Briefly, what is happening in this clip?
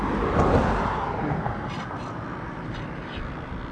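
A vehicle passing by.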